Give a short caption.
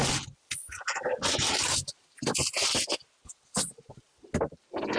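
Packing being pulled out of a large cardboard box: rustling and crinkling of honeycomb kraft-paper wrap, plastic bags and bubble wrap, with cardboard flaps scraping. It comes in irregular bursts.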